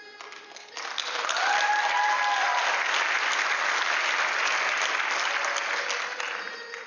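Audience applauding in a theatre hall: the clapping swells about half a second in, holds steady and loud, and dies away near the end.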